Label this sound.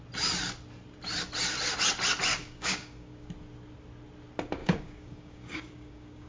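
cordless drill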